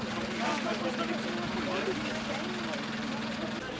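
Steady low hum of an idling vehicle engine under several people talking close by; the hum stops shortly before the end.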